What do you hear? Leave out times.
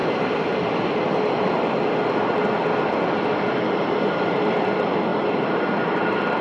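Jet aircraft engine running: a loud, steady rush of noise with several steady whining tones on top.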